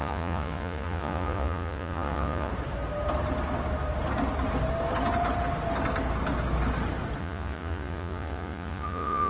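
Battery-electric Raymond swing mast turret truck travelling on a concrete floor: a low rumble from the wheels, with the electric drive's whine rising and then falling in pitch in the middle. A steady high tone comes in near the end.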